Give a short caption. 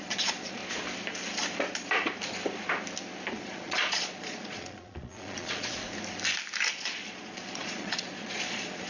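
Dry papery onion skin being peeled off by hand, crackling and crinkling in irregular little snaps, over a steady low hum.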